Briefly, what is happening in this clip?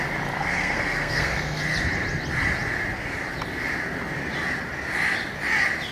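Crows cawing over and over.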